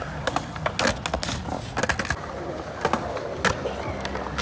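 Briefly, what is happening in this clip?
Skateboard wheels rolling on smooth concrete, with many sharp clacks and slaps of the board hitting the ground as it lands, or tumbles away when the rider falls.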